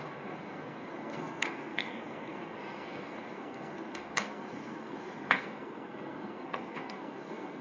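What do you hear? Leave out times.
Scattered light clicks and knocks of a plastic doll and toy accessories being handled and set down on a glass-topped table, over a steady faint hiss.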